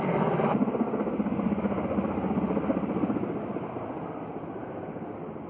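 Low-flying military helicopter passing near: rotor beat and turbine noise, loud at first, then fading away steadily over the last few seconds.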